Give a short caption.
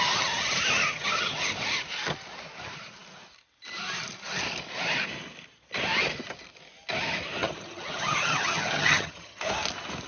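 Electric Losi LMT RC monster truck's motor and drivetrain whining in repeated throttle bursts as it drives through dirt and brush, cutting out briefly a few times.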